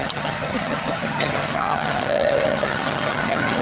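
Outdoor ambience of indistinct voices over a steady traffic-like noise, with two sharp clicks in the first second and a half.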